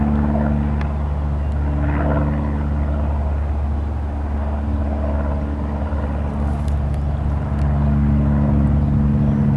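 Cessna 172R Skyhawk's four-cylinder Lycoming engine and two-blade propeller at climb power just after takeoff: a steady drone, a little louder in the second half.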